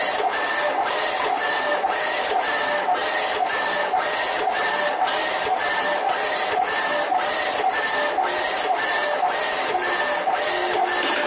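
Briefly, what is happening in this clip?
BYC168 UV flatbed printer printing onto bottles held on its rotary cylinder attachment.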